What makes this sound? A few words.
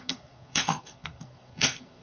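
clay blade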